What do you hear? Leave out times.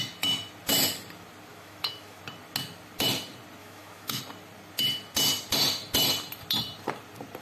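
Hammer tapping a socket used as a driver to seat a small camshaft bearing in a Yamaha FZ150i aluminium cylinder head: a few dozen sharp metallic taps in uneven groups, many with a short ringing note, as the bearing is driven home flush in its bore.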